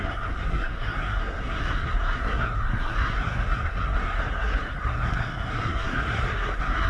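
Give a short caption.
Strong wind buffeting the microphone, a steady low rumble, with a fainter steady hum above it that swells and fades.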